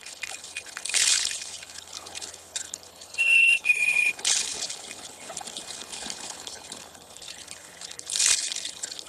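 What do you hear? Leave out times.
A flock of wild turkeys feeding on scattered seed on snowy ground, with a busy, scratchy, crunching background.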